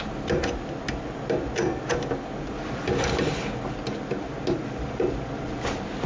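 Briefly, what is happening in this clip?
Irregular sharp clicks and taps of a screwdriver driving long screws through a small plastic computer cooling fan into a metal heatsink, with a couple of short scrapes.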